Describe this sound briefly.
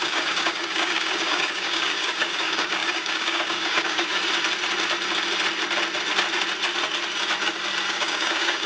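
Countertop blender with a glass jar running steadily at speed, pureeing a thick mixture of food into a smooth liquid.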